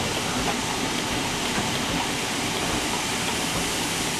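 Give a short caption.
Stanier Black Five steam locomotive 45407 standing with steam blowing off from its safety valves.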